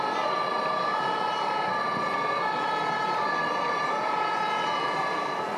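Two-tone fire-engine siren from an RC model fire truck's sound unit, switching between a high and a low note about every half second and stopping shortly before the end.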